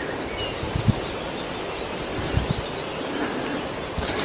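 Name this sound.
ambience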